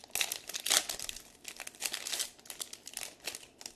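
Crinkling and rustling from handling 2022-23 Panini Prizm basketball trading-card packs and cards, in quick irregular crackles.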